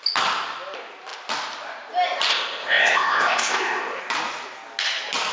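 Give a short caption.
A volleyball being played in an echoing gym: several sharp slaps of hands and arms striking the ball during a rally, each with a reverberant tail, while players call out between the hits.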